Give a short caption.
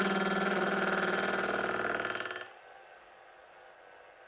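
Milling machine running with a gear cutter cutting the teeth of a small bevel gear.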